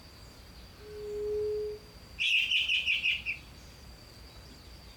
Rio Acima, Minas Gerais - Birds in the countryside at dawn, river in background in Brazil (Minas de Gerais)
Birds are singing at dawn in the countryside close to Rio Acima, MG, Brazil.
River in background.
Recorded by a MS Setup Schoeps CCM41+CCM8 in Cinela Zephyx Windscreen.
Recorder Sound Devices 633.
Sound Reference: BRA170304T06
Recorded at 5h30AM